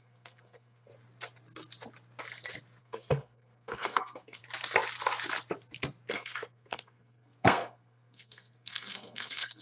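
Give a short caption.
A box of 2017-18 Upper Deck Artifacts hockey cards being cut open with a box cutter and unpacked: irregular crinkling and tearing of wrap and packs.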